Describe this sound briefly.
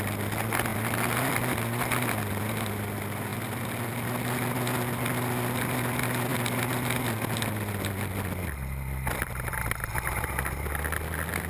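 A mini ATV's small engine running hard under way.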